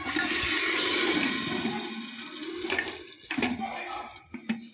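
Hot-oil tempering (tadka) of onion, garlic, green chili and cumin starting to sizzle all at once with a loud hiss that dies down over about three seconds. Then two sharp clanks of a utensil.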